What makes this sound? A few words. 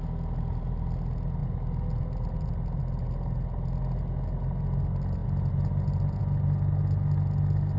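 scooter engine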